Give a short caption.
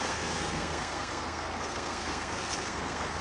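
Sportfishing boat's engine running under steady wind and water noise.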